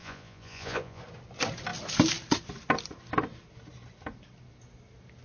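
A wooden board being handled against a wooden rabbit hutch frame: a quick cluster of light knocks and scrapes about one and a half to three seconds in, then a few faint ticks.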